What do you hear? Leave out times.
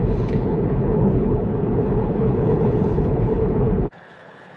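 Road and tyre noise inside a Tesla's cabin as the electric car drives along, a steady hum with no engine note.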